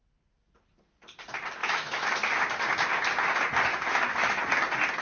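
Audience applauding. After about a second of quiet the clapping starts and swells quickly to a steady level.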